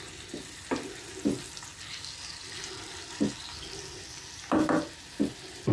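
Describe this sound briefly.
Cubes of meat and chopped onion sizzling gently in oil in a clay tagine over a low flame, with a wooden spoon stirring and scraping against the clay in short strokes.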